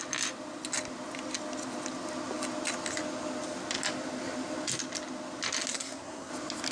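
LEGO bricks clicking and tapping as plastic pieces are handled and pressed onto the studs: scattered sharp clicks about once a second, with a quick cluster of them near the end.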